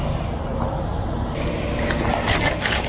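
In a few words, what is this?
anchor bolts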